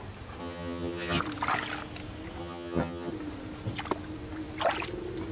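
Hand digging in damp earth, with a handful of short, faint scrapes and rustles at irregular intervals over a faint steady hum.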